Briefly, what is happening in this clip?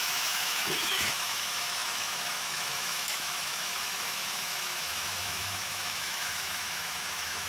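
Amaranth greens sizzling and steaming in a hot pan, a steady hiss that slowly eases as the greens wilt.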